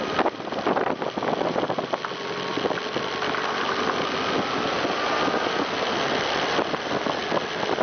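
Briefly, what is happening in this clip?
Honda CB1300's inline-four engine running steadily while riding, mixed with wind and road noise on the bike-mounted microphone.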